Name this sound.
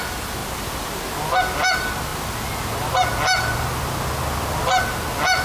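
wood duck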